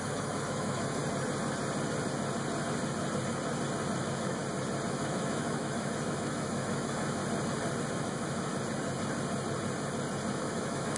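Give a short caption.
Ford 351 Windsor V8 inboard marine engine with throttle-body fuel injection, running steadily at low speed.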